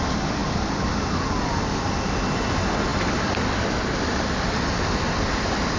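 Steady, loud outdoor background noise, like wind on the microphone and city traffic. A faint falling tone comes about half a second in, and a single short click near the middle.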